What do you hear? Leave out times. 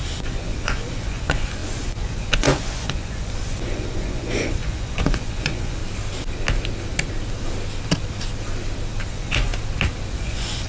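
Diamond painting pen pressing round drills onto the sticky canvas: light, irregular clicks and pops.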